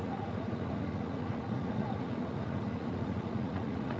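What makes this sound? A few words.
motor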